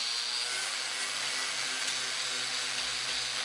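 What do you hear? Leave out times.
Angle grinder with a strip-and-clean disc running against the car's A-pillar and roof edge, stripping the paint down to bare metal. It makes a steady, harsh abrasive scraping over the grinder motor's whine, whose pitch wavers as the disc is pressed in.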